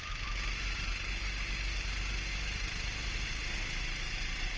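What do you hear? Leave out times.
Racing kart's engine running steadily at speed, heard from a camera mounted on the kart, over a constant low rumble.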